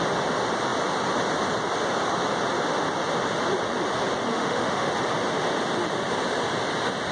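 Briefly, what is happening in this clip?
A tall waterfall plunging into a deep gorge: a steady, even rush of falling water that does not change.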